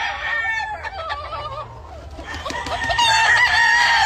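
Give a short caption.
Gamefowl roosters in pens crowing, crow after crow, some overlapping.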